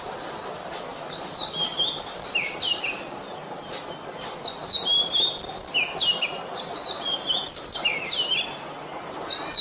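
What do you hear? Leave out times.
Oriental magpie-robin singing: repeated phrases of clear whistled notes that leap up and down in pitch.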